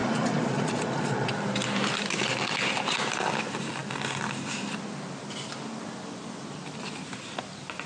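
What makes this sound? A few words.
paper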